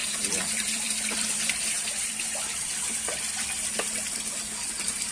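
Water pouring and splashing steadily into a koi pond from the filtration return, with a steady low hum beneath it.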